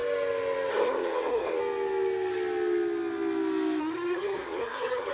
Thunderbolt in Fast Wail
Recorded May 23rd 2022 at noon for the 70 year anniversary of the first siren test in Sedgwick County, Kansas. (April 22, 1952)
50-65 feet from the siren.
This thunderbolt was installed in 1952 and remained until sometime between 2012 and 2015 when the siren head was replaced with a newer bolt. The original controls and blower remain, however.
dual-tone-thunderbolt, federal-signal-siren, thunderbolt, Thunderbolt-1000T, thunderbolt-attack, thunderbolt-fast-wail, tornado-siren, tornado-warning-siren, wichita-kansas, wichita-kansas-tornado-siren